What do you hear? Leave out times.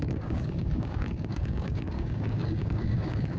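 Vespa scooter engines running steadily on the move, with wind buffeting the microphone in an irregular crackle.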